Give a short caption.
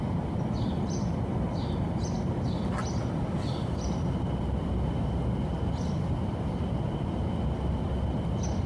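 Steady low background hum of the city with many short, high chirps from small birds, repeated throughout.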